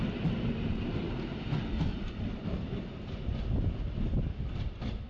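An EN71 electric multiple unit pulling out of the station and running past close by, its wheels clacking at intervals over rail joints. The rumble drops off near the end as the train moves away.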